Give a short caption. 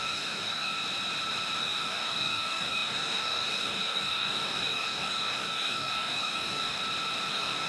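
Jet engines of a B-2 Spirit bomber idling: a steady rushing roar with a high, unchanging whine over it.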